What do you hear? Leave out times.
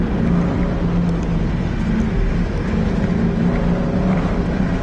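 SN95 Ford Mustang engine under hard acceleration on an autocross course, heard from inside the cabin. The revs climb and fall repeatedly.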